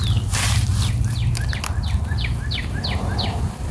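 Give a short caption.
A small songbird calling: a couple of short notes that slide down in pitch.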